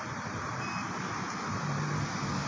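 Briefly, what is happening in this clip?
Steady road traffic noise: vehicle engines rumbling in the background, swelling in loudness a few times.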